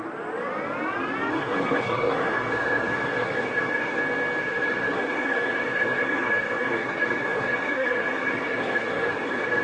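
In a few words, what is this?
metal lathe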